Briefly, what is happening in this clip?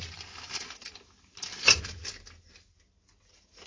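Handling noises of a sandblast gun being taken apart in gloved hands. A few sharp knocks of metal and ceramic parts.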